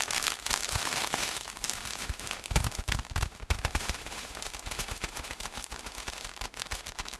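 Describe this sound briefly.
Thin plastic wrapping around a multipack of sponges crinkling and crackling continuously as it is squeezed and turned in the hands.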